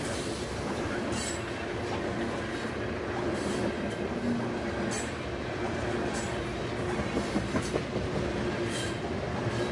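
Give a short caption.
A train passing close by.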